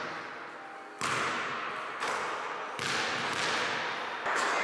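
Basketballs bouncing on a hardwood gym floor: four sharp thuds, each with a long echo from the hall.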